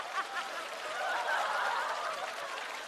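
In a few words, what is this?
audience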